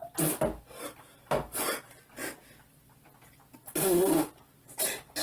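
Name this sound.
gagging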